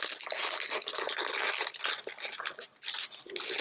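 Plastic shrink-wrap being torn and crinkled by hand off a Blu-ray case, a dense crackle that thins to a few faint crinkles near the end.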